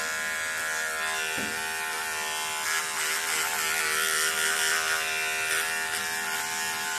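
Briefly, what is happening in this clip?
Electric beard trimmer running with a steady buzz as it shaves the fuzz and loose threads off a knitted sock.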